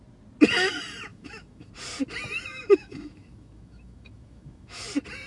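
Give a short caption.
Stifled, wheezing laughter close to the microphone, in three breathy bursts.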